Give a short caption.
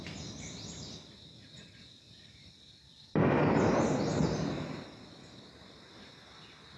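Distant artillery shells exploding on a wooded hillside.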